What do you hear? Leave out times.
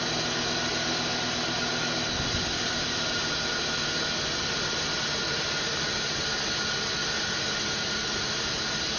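Large band sawmill running steadily, its blade sawing through a big log with a loud hiss and a high-pitched whine.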